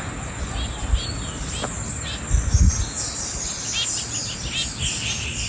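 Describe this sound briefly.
Outdoor ambience of insects chirping high and fast in stop-start bouts, with a few short falling bird calls over a steady low rumble.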